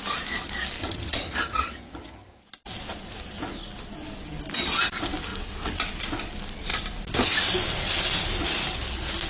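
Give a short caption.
Metal spatula scraping and tapping against a metal kadai as a thin egg omelette is rolled up, over the light sizzle of egg frying in mustard oil.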